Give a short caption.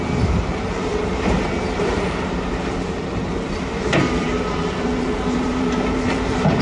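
Heavy diesel engines of excavators and dump trucks running steadily, with a droning hum that swells and fades and a few sharp knocks and clunks.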